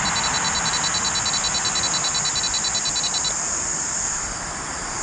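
Outdoor ambience of insects calling steadily, high-pitched, with a fast pulsing trill that stops about three and a half seconds in, over a low hiss of distant road traffic.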